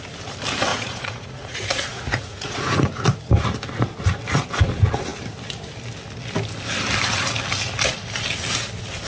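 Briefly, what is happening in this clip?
Gloved hands squishing wet paste and squeezing a paste-soaked sponge: irregular wet squelching and crackling.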